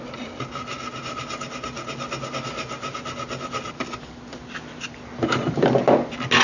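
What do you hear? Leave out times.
Scrubbing and rubbing on the solder side of a circuit board, in long stretches of fast scratchy strokes.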